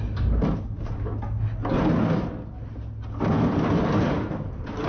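Heavy sliding gate of a cattle trailer being heaved along its track: a few knocks, then two loud scraping drags.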